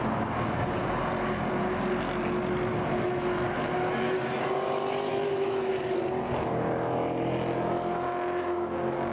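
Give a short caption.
Engines of a field of race trucks running hard around a short oval track, their pitch rising and falling over and over as they lap.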